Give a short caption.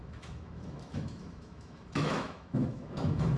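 Knocks and clatter of objects being handled and put down at a workshop bench.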